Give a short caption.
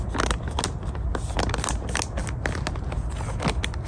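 Foil freeze-dried meal pouch crinkling and crackling as it is handled and squeezed, a steady stream of irregular crinkles.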